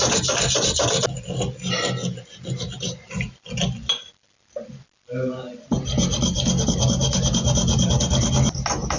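A small steel piece rubbed back and forth by hand on wet sharpening stones: rapid scraping strokes, in two bouts with a short break about halfway through.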